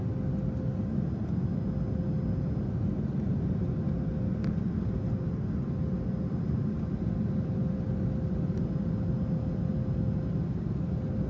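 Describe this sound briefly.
Steady in-flight cabin noise inside an Embraer E175 airliner: a constant low rumble of its GE CF34 jet engines and the airflow past the fuselage, with a faint steady hum running through it.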